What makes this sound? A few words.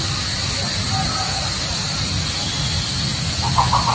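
rooster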